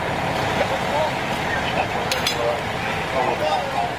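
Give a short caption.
Fire truck engine running steadily.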